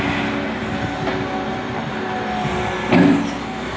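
Hyundai skid-steer loader's diesel engine running steadily, with one loud clank about three seconds in.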